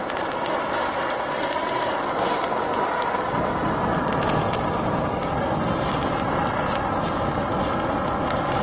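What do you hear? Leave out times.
Handheld BernzOmatic gas torch hissing steadily as its flame heats a pile of zirconium and titanium machining chips, with scattered crackles from the burning metal.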